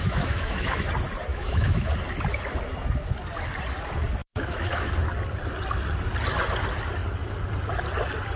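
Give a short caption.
Small waves lapping and washing over a coarse sand shoreline in repeated soft splashes, with wind rumbling on the microphone.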